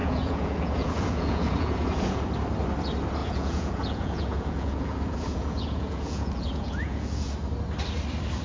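Steady low rumble of cruise-ship and harbour machinery, with short high bird chirps every second or so.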